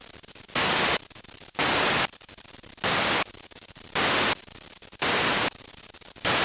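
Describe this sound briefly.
Static hiss from a blank stretch of videotape playing back.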